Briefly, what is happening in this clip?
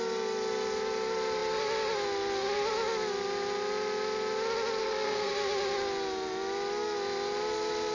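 QAV250 FPV quadcopter's four brushless motors and propellers whining, heard from the Mobius camera on board; the pitch wavers up and down with throttle changes.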